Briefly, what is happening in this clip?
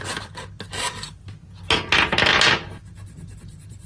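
Hands handling and opening toy packaging: irregular scraping, rubbing and tearing of cardboard and plastic.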